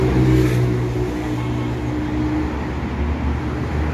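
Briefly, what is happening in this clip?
Street traffic.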